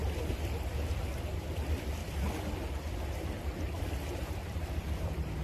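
Steady rushing of water flowing in an irrigation channel, with a low rumble underneath.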